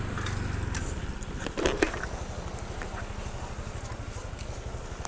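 Motor scooter engine running steadily at low road speed, picked up by a microphone inside the rider's helmet.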